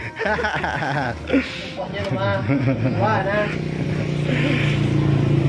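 Several people's voices, talking and laughing, over a steady low hum.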